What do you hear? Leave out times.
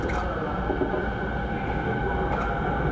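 Running noise inside a motor car of a JR East E217 series electric train fitted with renewed traction equipment: a steady rumble of wheels on rail and traction motors, with a few light clicks.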